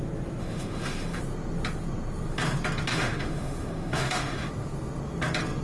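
A cloth wiped around the inside of a heavy-bottomed kadai (wok), making several short rubbing, scraping strokes on the metal. The strokes are strongest through the middle.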